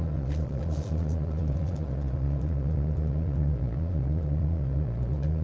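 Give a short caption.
Truck's diesel engine droning steadily from inside the cab while cruising on the highway, mixed with road and tyre noise.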